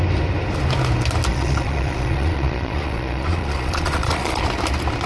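Potato chips crunching as they are chewed and a foil chip bag crinkling as it is handled: scattered crackles that thicken about four seconds in, over a steady low hum.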